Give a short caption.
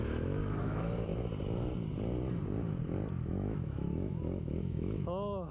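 Dirt bike engine revved up and down again and again as the bike is forced through deep mud, its rear wheel fighting for grip.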